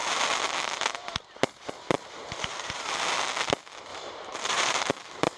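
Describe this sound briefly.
Aerial fireworks shells bursting: many sharp bangs, some in quick strings, between stretches of dense crackling.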